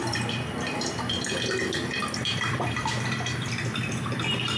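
Coconut water trickling and dripping from a tender green coconut into a glass, in many small splashes, over a low steady hum.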